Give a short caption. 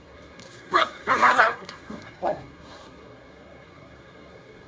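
A dog barking in play.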